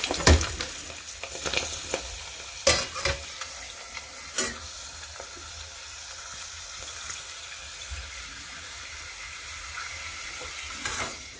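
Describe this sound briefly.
Hot oil sizzling in a stainless steel pot as a raw kerupuk cracker fries.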